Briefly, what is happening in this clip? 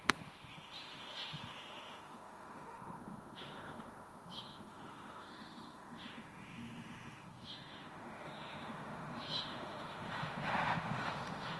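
Small birds chirping in short scattered calls over faint, steady outdoor background noise.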